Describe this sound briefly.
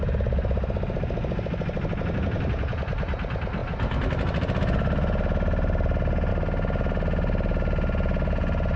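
Small fishing boat's engine running steadily with a knocking beat.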